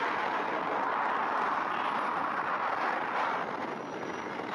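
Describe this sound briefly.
Single-deck buses running and manoeuvring around a bus station: a steady din of diesel engines and traffic.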